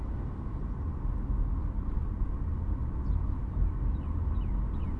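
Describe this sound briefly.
Car driving, with steady road and engine rumble inside the cabin.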